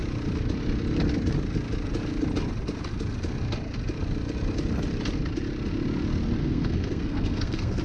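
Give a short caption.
Dirt bike engine running as the bike is ridden along a trail.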